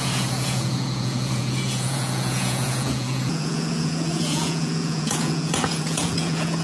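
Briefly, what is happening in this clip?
Three sharp metallic clicks close together, the rusty pipe wrench knocking on the steel diamond plate as it is picked up and handled, over a steady low hum.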